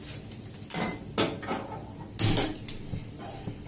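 Kitchen utensils and metal containers clinking and knocking as they are handled, three sharp clinks, the first about a second in.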